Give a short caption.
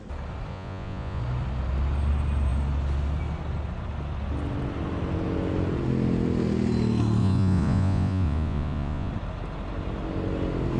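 Street traffic: motor vehicle engines running.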